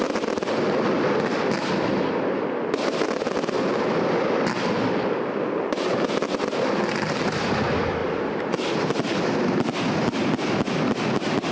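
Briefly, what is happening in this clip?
A professional aerial fireworks display.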